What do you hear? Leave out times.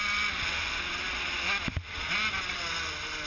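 Honda CR80 two-stroke single-cylinder engine of a shifter kart, heard onboard at racing speed. Its pitch climbs and falls back again and again as the kart accelerates out of and slows into the corners.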